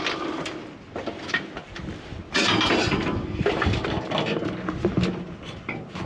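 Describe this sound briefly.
Climbing an aluminium stepladder: boots knocking on the metal rungs and the ladder clanking and rattling under the climber's weight.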